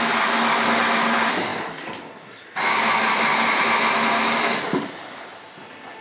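Electric drill driving screws, running in two bursts of about two seconds each, the first winding down, then a sudden restart and a second wind-down, followed by a faint click near the end.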